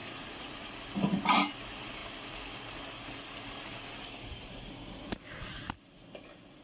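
Masala gravy sizzling and bubbling in hot ghee in a pot as fried potato koftas are added, with a brief clatter about one and a half seconds in. The sizzle fades and cuts off about five and a half seconds in.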